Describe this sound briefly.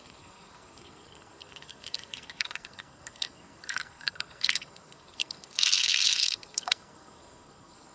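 Shallow river water splashing and trickling in short bursts as hands dip and rinse an opened freshwater mussel shell.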